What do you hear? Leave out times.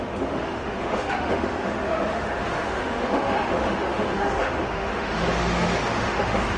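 Durango and Silverton narrow-gauge steam train running, heard from aboard the cars: a steady rumble and clatter of wheels on the rails.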